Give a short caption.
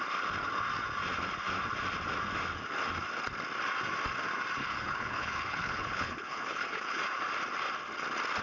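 Racing kart at speed on the track, heard from a camera on its nose.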